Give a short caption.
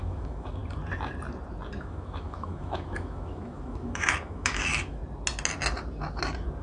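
Close-up chewing and eating sounds of a person eating steamed scallops with vermicelli, picked up by a lapel microphone, with scattered short clicks of a spoon against a scallop shell.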